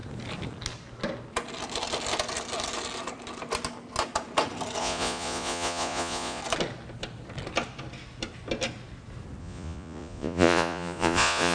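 Plastic cover of an electrode steam humidifier being unfastened and lifted off: a dense run of rapid clicks and rattles for several seconds, then scattered clicks and a cluster of louder knocks near the end.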